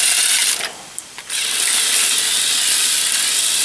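Lego Technic gear train driven by a Power Functions XL motor, whirring and clattering as the truck drives on carpet. The drive stops for about half a second a second in, with a small click, then starts again as the truck reverses.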